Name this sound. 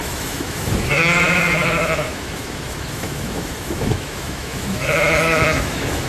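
sheep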